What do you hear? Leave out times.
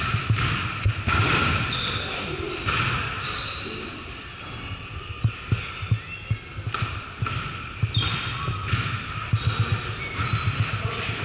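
Basketball bouncing on a hardwood gym floor, with sneakers squeaking on the court now and then, in a large echoing gym.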